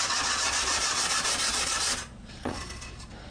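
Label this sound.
wire brush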